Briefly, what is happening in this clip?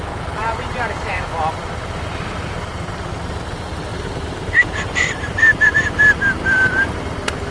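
Motorcycle engines idling at a standstill, a steady low hum.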